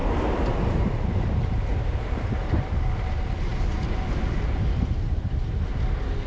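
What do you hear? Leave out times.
Steady low rumble of wind on an action-camera microphone and passing traffic while riding a fixed-gear bicycle.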